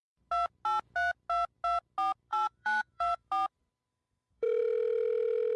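Telephone keypad touch-tones: about ten quick beeps in a row, each a slightly different note. About four and a half seconds in, a steady telephone tone starts and holds.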